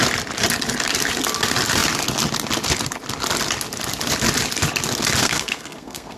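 Plastic cracker packet crinkling and rustling as round crackers are tipped out onto fish steaming in a pot. The crinkling dies down about five seconds in.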